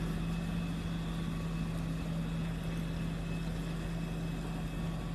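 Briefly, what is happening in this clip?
Tow truck's engine running steadily with a constant low hum while it powers the winch pulling the submerged ute.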